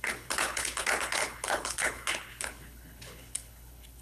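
A few people clapping briefly in a small room: a loose, uneven run of claps that dies away after about two and a half seconds, with a couple of stray claps a little later.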